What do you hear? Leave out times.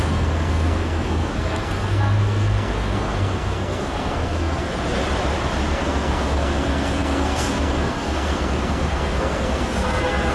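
Steady low rumble of road traffic and idling vehicles at an airport terminal curb.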